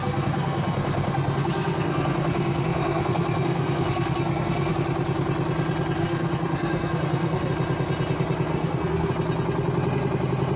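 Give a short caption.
Detroit Diesel 8V92 turbocharged two-stroke V8 diesel engine running on a test stand, with a steady, fast-pulsing idle.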